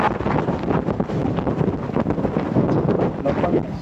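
Rustling and scraping on a clip-on microphone as it is handled, a dense, irregular crackling noise.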